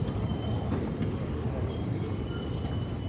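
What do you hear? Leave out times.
Passenger train's sleeper coaches rolling slowly past with a steady low rumble and high-pitched metal squealing from the wheels as the train brakes into the station. Short squeals come early.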